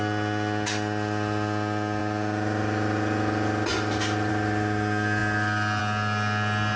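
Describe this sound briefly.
Electric cream separator (Slavic Beauty brand) running steadily at full speed while it separates milk into cream and skim milk: an even electric motor hum. A few short clicks sound over it.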